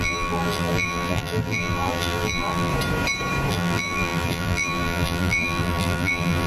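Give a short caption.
A Metra commuter train of double-deck gallery cars rolling past at close range. The wheels click at a regular rhythm over the rail joints.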